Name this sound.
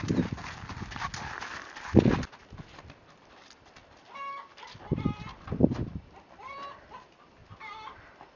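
chicken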